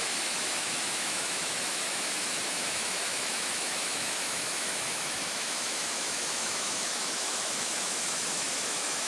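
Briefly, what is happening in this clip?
Cascata delle Marmore, a tall tiered waterfall, pouring: a steady, even rush of falling water.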